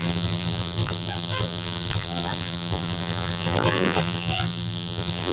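Tiger chuffing: one short, breathy snort about four seconds in, the friendly greeting sound of a big cat, over a steady low hum and a few faint clicks.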